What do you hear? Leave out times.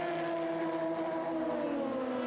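Several endurance race cars going by in close succession, their engine notes overlapping and each falling in pitch one after another.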